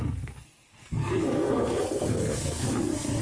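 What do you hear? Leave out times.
Lions growling and snarling.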